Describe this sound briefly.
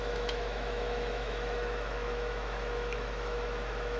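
Steady machine hum with a constant mid-pitched tone over a low electrical hum.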